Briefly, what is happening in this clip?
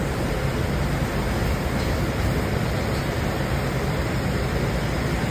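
Steady low rumble of a moving road vehicle heard from inside the cabin: engine and tyre noise on a wet, flooded road, with a steady hiss above it.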